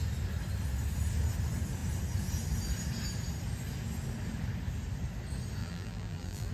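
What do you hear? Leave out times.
Double-stack intermodal freight train rolling past.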